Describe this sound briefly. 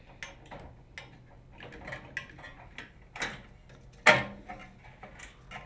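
Phillips screwdriver unthreading a screw from a microwave's sheet-metal capacitor retaining bracket: a run of small, irregular ticks and clicks.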